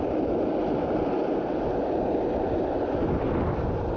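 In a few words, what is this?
skateboard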